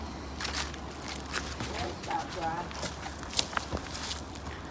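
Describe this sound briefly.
Footsteps crunching and rustling through dry fallen leaves.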